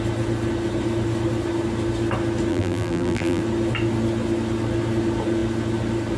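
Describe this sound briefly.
Steady low hum, with a few faint light clicks and taps as a wooden rolling pin rolls out a round of dough on a plastic board.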